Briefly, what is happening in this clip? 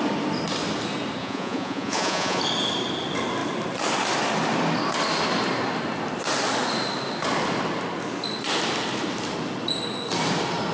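Badminton rackets striking a shuttlecock during a rally.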